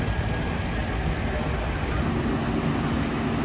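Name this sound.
fire engine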